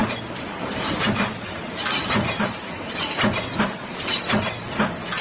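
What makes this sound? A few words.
stamping press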